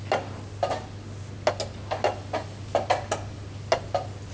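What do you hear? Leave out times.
Wooden chess pieces being set down on a wooden board and chess clock buttons pressed during quick rapid-chess moves.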